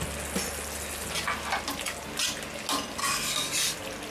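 A spatula stirs and scrapes through a thick tomato-and-yogurt masala gravy simmering in a pan. There are several scraping strokes from about one and a half seconds in, over a low sizzle of the bubbling gravy.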